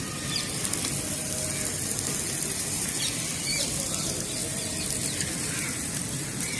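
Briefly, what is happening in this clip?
Steady outdoor hiss with faint, short bird chirps now and then.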